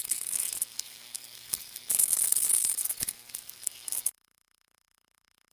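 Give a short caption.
Light metallic clicks and clinks of pushrods being dropped into a Rover V8's lifter valley, with a faint steady high whine under them.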